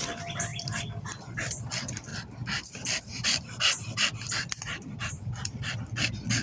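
American pit bull terrier panting hard close to the microphone, quick even breaths at about three or four a second.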